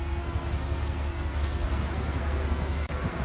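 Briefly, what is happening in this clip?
Diesel engine of a Sumitomo ST500M mechanical truck crane running steadily.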